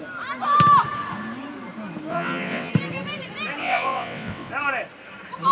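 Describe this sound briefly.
Voices shouting calls across a football pitch during play, with several scattered thuds of the football being kicked.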